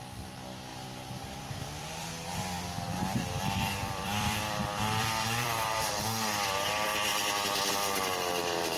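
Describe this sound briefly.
Goped GSR40 scooter's small two-stroke engine revving as it rides closer, growing steadily louder.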